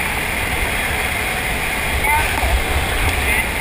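River current running over shallow rapids, a steady rush and gurgle of water around the boat, with a faint voice heard briefly about two seconds in.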